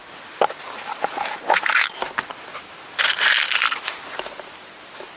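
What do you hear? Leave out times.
Handling a tin of 4 mm Flobert cartridges: a few sharp clicks.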